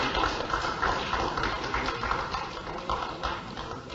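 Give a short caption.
Irregular footsteps and shuffling as a person walks across the council chamber floor to the rostrum, heard through the chamber microphones.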